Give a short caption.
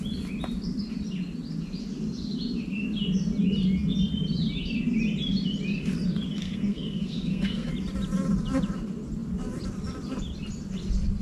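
Insects buzzing in a low, wavering drone.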